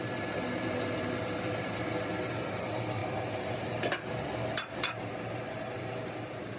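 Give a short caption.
Steady hum of workshop machinery, with a few sharp metallic knocks as a steel axle shaft is turned by hand on the straightening press's rollers.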